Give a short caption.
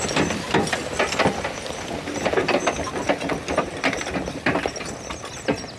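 Team of draft horses pulling a log-loaded wagon past: irregular clanks, knocks and rattles from the wagon, its load and the harness, with the horses' footfalls.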